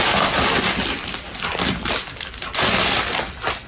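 Rustling and crinkling of a shopping carry bag being handled and pulled open by hand, in irregular bursts, the loudest about three seconds in.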